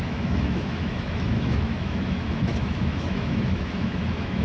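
485-series electric train running along the track, heard from inside the front car: a steady low rumble of wheels on rail.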